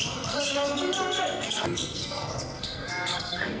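Live basketball game sound: a ball bouncing on a hardwood court amid players' voices calling out.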